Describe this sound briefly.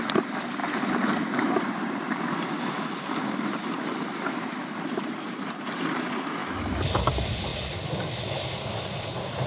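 Plastic sled hissing and scraping over snow at speed: a steady loud hiss with scattered crunchy ticks, mixed with wind on the microphone.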